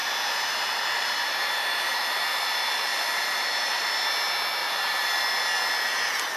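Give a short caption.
Handheld heat gun blowing steadily with a high fan whine.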